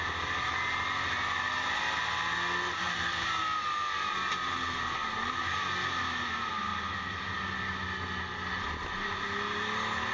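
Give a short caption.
In-cockpit sound of a 1982 Porsche 935 race car's turbocharged flat-six under way on track. The engine note repeatedly climbs as it accelerates through the gears and drops as it shifts down for corners, over a loud, constant cabin drone.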